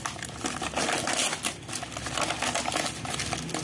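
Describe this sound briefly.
Plastic packaging wrap and cardboard crinkling and rustling as they are handled and pulled apart, a dense run of crackles and crisp clicks.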